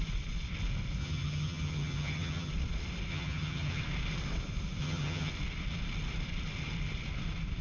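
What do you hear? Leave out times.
Wind rushing over an action camera's microphone in paraglider flight: a steady low rumble with no break.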